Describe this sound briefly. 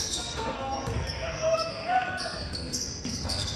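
Basketball being dribbled on a hardwood gym floor, with sneakers squeaking as players move up the court and crowd voices echoing in the large gym.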